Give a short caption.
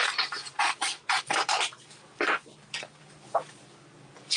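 Small scissors snipping through patterned paper, cutting out a printed image.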